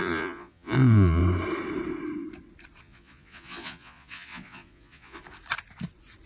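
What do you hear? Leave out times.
Irregular rustling, crunching and sharp clicks of wooden poles and cord being handled while a fire tripod is put together.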